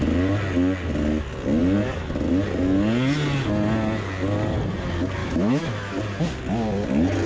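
Dirt bike engines being ridden on a trail. The pitch rises and falls again and again as the throttle is opened and closed, over a steady low engine note.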